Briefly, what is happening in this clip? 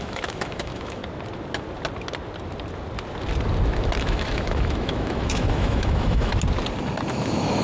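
Scattered sharp clicks and taps.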